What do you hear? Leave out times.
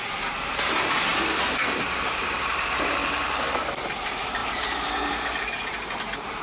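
Radio-controlled Bruder Volvo A60H model dump truck tipping its load.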